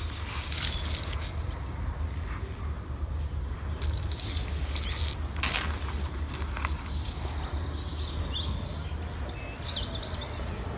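Black leather trifold wallet with a steel chain being handled, folded shut and set down: leather rustling, with a sharp click about five and a half seconds in as it is laid down. Faint bird chirps follow over a steady low hum.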